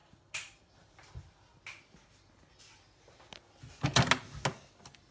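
Sharp plastic clicks and knocks from handling the detergent drawer of a Miele W1 washing machine: a few single clicks, then a louder quick cluster of clacks about four seconds in.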